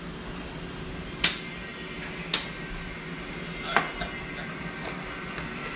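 A knife clicking sharply three times against the rim of a pie dish while excess pastry is trimmed off, over a faint steady hum.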